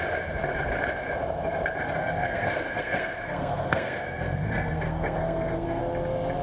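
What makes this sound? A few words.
race car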